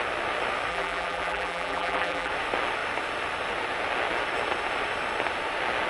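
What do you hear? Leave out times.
Steady, hiss-like cockpit noise of a Cessna 172 Skyhawk descending on its approach, with a faint steady tone running through it.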